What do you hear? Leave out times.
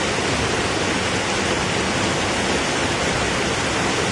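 Small waterfall: water pouring over a stone ledge into a pool, a steady rush.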